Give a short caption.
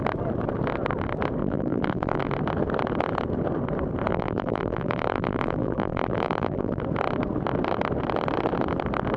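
Bicycle rolling through standing water on wet pavement: a steady hiss and wash of tyre spray, with wind on the microphone. Many small clicks and knocks are scattered throughout.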